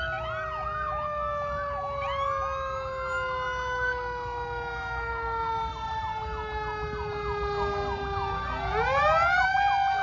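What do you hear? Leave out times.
Several fire truck sirens wailing at once, overlapping.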